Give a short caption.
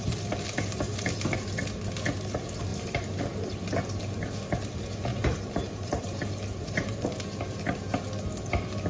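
Chopped garlic sizzling in hot oil in a nonstick wok while a wooden spatula stirs it, knocking against the pan with many short clicks.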